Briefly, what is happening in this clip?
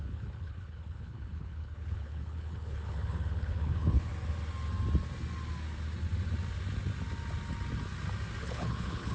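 Land Rover Defender's engine running at low revs as it crawls down a rocky, rutted lane.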